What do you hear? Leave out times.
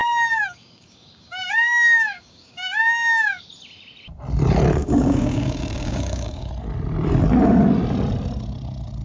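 A string of different farm-animal calls edited back to back, each clip cutting abruptly to the next.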